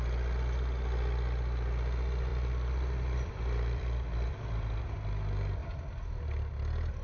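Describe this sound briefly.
Turbocharged Ursus C-360 tractor's four-cylinder diesel engine working hard under load while pulling a 3.4 m cultivator through ploughed soil, its low engine note rising and falling.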